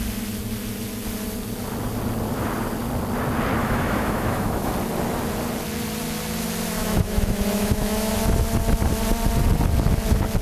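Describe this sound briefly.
DJI F550 hexacopter's brushless motors and propellers, heard from the onboard camera, running in flight with a buzzing whine whose pitch wavers as the throttle changes. Wind and propeller wash rush over the microphone.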